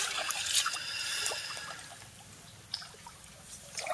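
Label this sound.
water splashing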